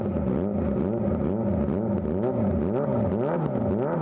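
Kawasaki ZX-25R inline-four with a 3 Tech Racing Evolution aftermarket exhaust, revved in quick repeated throttle blips about twice a second, the pitch rising and falling with each. The note is bassy rather than the stock bike's high, bee-like buzz.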